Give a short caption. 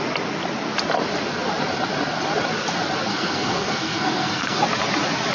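Steady outdoor background hiss with a few soft clicks and rustles.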